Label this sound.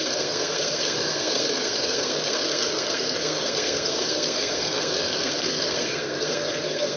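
water tap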